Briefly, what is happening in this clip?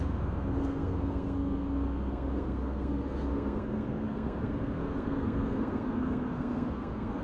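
Street ambience dominated by a motor vehicle engine running nearby.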